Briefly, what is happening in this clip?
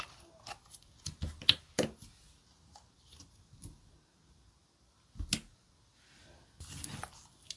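Thick cookie-dough slime, a blend of wood, Amazon, clear and clay slimes, being stretched and pressed by hand.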